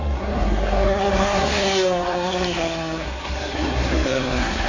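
80cc racing motorcycle engine revving hard down the track. Its pitch climbs, drops about three seconds in, then climbs again.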